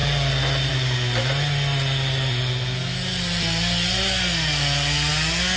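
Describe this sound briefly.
Stihl MS 361 two-stroke chainsaw cutting into a tree trunk, its engine pitch rising and falling as it labours in the cut and revs up again.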